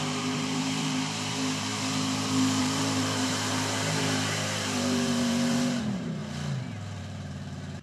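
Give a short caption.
Modified pickup trucks' engines revving hard under load in a mud pit, the pitch climbing, holding and dropping with the throttle.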